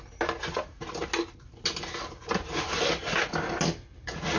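Cardboard retail box being opened by hand: flaps and packaging rustling and scraping in uneven bursts, with a few light knocks as the contents shift inside.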